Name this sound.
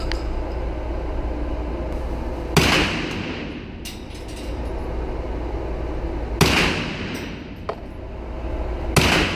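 rifle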